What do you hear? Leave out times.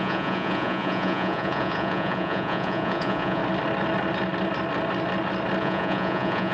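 Metal lathe running at a steady speed with an unchanging whine from its drive, while a thread is cut on a shaft with a single-point threading tool.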